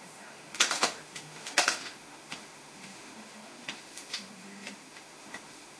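Dog gnawing on a chew, its teeth clicking and crunching in two short flurries, about a second and one and a half seconds in, then scattered lighter ticks.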